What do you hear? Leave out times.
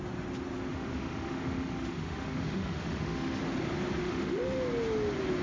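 Busy railway station noise.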